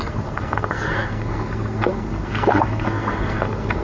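Hooked peacock bass splashing at the surface beside a kayak as it is reeled in: a few short splashes, one at the start, one about two seconds in and two close together a little later, over a faint steady low hum.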